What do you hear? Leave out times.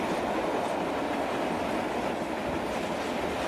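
Steady rumble and clatter of a long freight train of hopper wagons passing close by, the wheels clicking over rail joints.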